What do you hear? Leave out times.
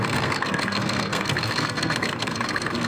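Electric anchor windlass hauling in anchor chain: its motor runs steadily while the chain links rattle over the gypsy as the anchor comes up.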